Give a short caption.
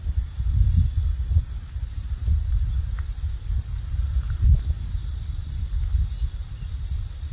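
Insects trilling steadily at a high pitch.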